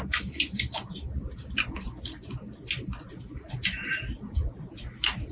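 Someone tasting hot black coffee from a mug: scattered short mouth clicks and lip smacks, with a short sip about three and a half seconds in.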